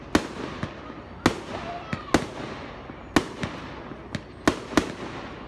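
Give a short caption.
Fireworks display.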